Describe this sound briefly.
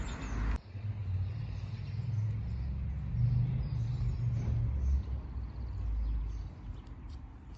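Outdoor street ambience: a steady low rumble with birds chirping now and then.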